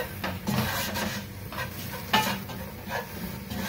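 Wooden spoon stirring fried onion and spice paste in a stainless steel pot, with irregular soft scrapes and taps against the pot's base and sides.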